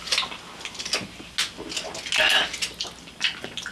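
A person sipping juice from a small prefilled plastic communion cup, with a few sharp clicks from the plastic being handled and a brief louder mouth sound a little over two seconds in.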